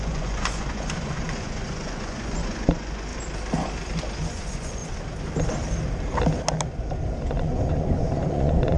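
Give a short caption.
Street traffic noise with a few sharp clicks and knocks as a bicycle rides past a van.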